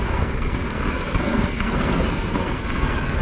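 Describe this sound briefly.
Mountain bike riding fast down a dirt trail: steady tyre roar on packed earth with heavy wind rumble on the action-camera microphone.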